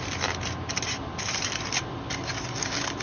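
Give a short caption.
Aluminium foil crinkling and rustling in quick irregular crackles as it is handled and unwrapped from around the resting steak, over a steady low hum.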